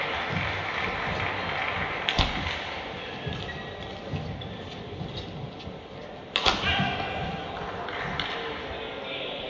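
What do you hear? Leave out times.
Badminton rackets striking a shuttlecock in a rally.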